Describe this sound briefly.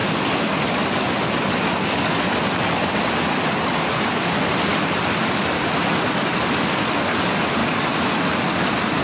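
Snowmelt creek rushing and splashing over rocks and small cascades, a steady, even rush of water.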